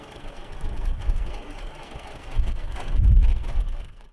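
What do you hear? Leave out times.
Early Cummins diesel engine running at idle.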